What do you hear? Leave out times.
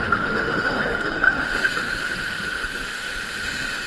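Scuba regulator breathing underwater.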